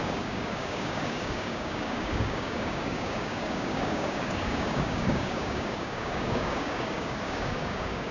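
Steady rush of sea surf washing against a rocky shore, with wind buffeting the microphone.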